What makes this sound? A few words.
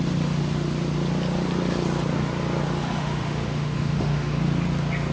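engine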